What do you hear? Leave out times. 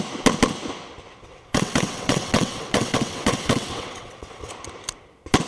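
Rapid pistol fire from a Tanfoglio Stock III competition pistol.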